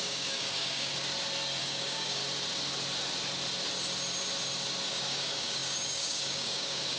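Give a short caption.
Balestrini Viva five-axis CNC drilling and mortising machine at work on solid-wood chair parts: a steady machine hum and spindle whine, with cutting noise as its heads drill and mortise the wood.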